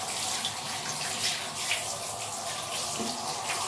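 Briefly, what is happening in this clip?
Handheld shower head spraying water over a small dog's wet coat onto a tiled floor: a steady hiss of running water. A few short, faint sounds come through over the water.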